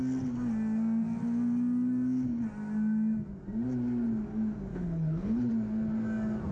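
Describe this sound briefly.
Peugeot 306 Group A rally car's engine heard from inside the cockpit under hard acceleration, the revs climbing, dropping sharply and climbing again over and over through gear changes and corners.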